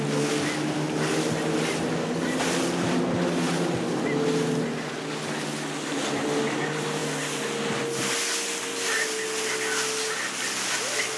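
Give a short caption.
Motorboat engine running under way, with water rushing and splashing against the hull.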